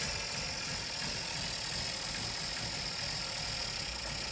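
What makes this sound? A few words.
car engine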